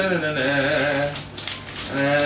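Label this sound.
singing voice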